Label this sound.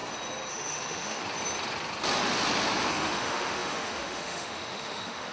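traffic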